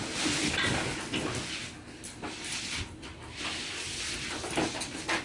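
Kittens scampering and pouncing on a tiled floor: irregular light taps, scuffles and claw clicks, the sharpest click about half a second in and a few more near the end.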